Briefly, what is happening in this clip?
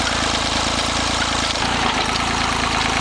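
The open source tractor's engine running steadily.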